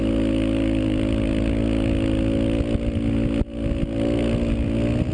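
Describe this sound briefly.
Snowmobile engine running at a steady cruising speed while towing.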